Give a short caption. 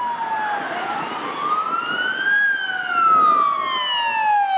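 Sirens of several fire apparatus responding code 3, wailing in overlapping rising-and-falling sweeps.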